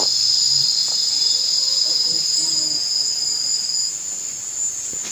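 Insects chirring steadily in two overlapping high-pitched tones; the lower of the two stops about three and a half seconds in while the higher one carries on.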